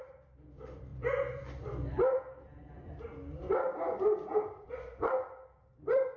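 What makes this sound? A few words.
howler monkey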